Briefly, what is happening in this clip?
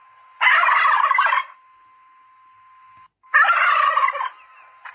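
Domestic turkeys gobbling over and over.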